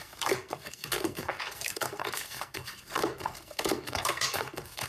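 Hands squeezing and kneading slime, giving a string of irregular sticky pops and crackles.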